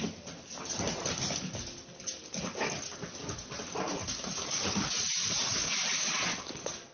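7½-week-old Chihuahua puppies making small dog sounds as they wrestle and scamper, with scratchy scuffling throughout. About five seconds in, a loud swishing hiss lasts over a second as a mop sweeps past.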